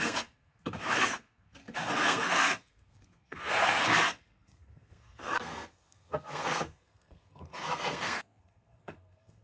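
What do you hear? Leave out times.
Hand sweeping fresh snow off a wooden countertop.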